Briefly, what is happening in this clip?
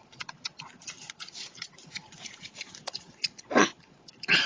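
Large green leaves crackling and rustling as they are handled and laid out, with a few short, loud cries heard over it.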